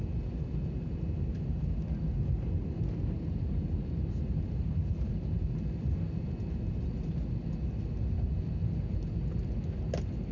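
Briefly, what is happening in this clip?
Airliner cabin noise while taxiing: the jet engines at idle give a steady low rumble with a faint high whine.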